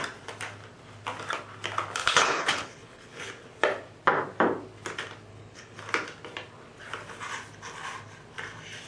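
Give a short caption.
Stiff clear plastic blister pack being pried open and handled: a run of irregular sharp crackles and crinkles of the plastic.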